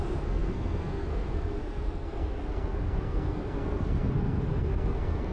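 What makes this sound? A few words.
wind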